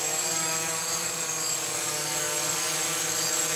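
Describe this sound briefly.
Gaui 330X electric quadcopter hovering.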